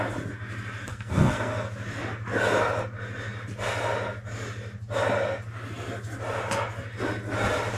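Heavy breathing of grapplers rolling on a mat, with hard breaths and gasps about once a second and a thump about a second in. A steady low hum lies underneath.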